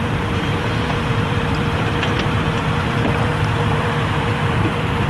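Steady outdoor background noise: a low rumble with a constant hum, and a couple of faint ticks midway.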